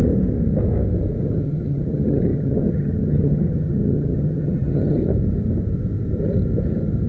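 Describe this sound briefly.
Steady low rumble of motorcycle engines running among a large gathering of bikes, with people's voices in the background.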